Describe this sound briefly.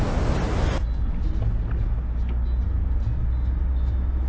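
Car driving, heard from inside the cabin: a steady low rumble of engine and road.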